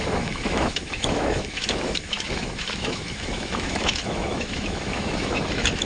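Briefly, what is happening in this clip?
Mountain bike riding fast down a rough dirt trail: steady wind rush on the microphone over the tyres' rolling noise, with constant rattling and knocking from the bike over bumps and roots.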